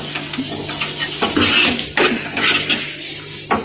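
Spatula scraping and stirring a thick besan-and-sugar-syrup mixture in a pan as hot ghee is worked in, in irregular strokes.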